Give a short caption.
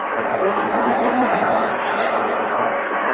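Crickets chirring steadily at night, a continuous high-pitched trill.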